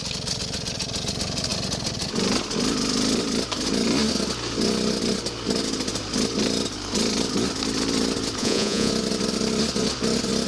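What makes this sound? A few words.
motorcycle engine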